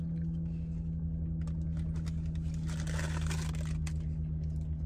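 Steady low hum of a car engine idling, heard inside the cabin, with small crunches and clicks of chewing a fried cheese curd. A brief rustle comes a little past two and a half seconds in.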